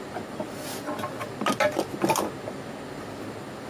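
A few light clicks and knocks from tools being handled on a wooden workbench, clustered about two seconds in.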